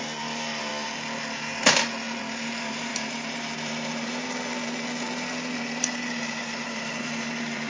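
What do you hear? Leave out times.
Steady whir of the toy TARDIS console's small battery-powered motor, running without a break.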